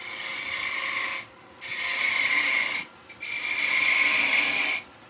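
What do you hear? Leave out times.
Small bowl gouge cutting a spinning-top blank on a running wood lathe.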